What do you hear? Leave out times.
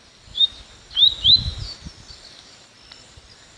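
A papa-capim, a Sporophila seedeater, singing in short bursts of high, quick chirps and trills.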